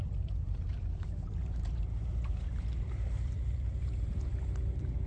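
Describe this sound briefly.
Steady low rumble and hum of a large ship's engines running, with a few faint ticks over it.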